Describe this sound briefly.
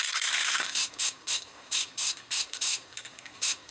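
Aerosol spray-paint can hissing in bursts.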